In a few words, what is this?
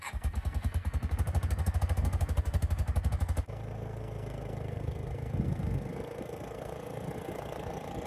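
UTV engine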